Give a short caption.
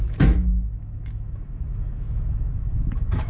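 Tow truck's engine running in a steady low rumble while its wheel-lift is worked under a car, with sharp metal clanks and knocks throughout.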